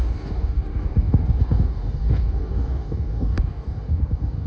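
Footsteps crunching unevenly on loose gravel, under a steady low rumble on the handheld microphone, with one sharp click about three and a half seconds in.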